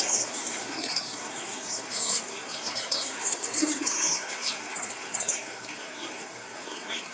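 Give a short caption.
A jilguero (a finch kept as a caller bird) singing: long runs of quick, high twittering chirps in bursts, with short pauses between phrases.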